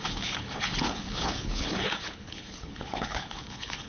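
Picture-book pages being turned and handled: irregular papery rustling and crinkling, with a few sharp ticks near the end.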